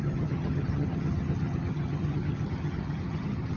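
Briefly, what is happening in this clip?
Pickup truck engine idling steadily, an even low hum.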